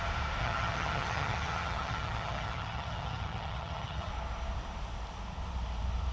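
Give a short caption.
An electric train passing on the main line and moving away, under a steady low rumble.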